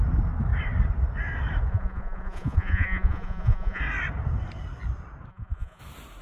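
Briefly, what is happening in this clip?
A crow cawing.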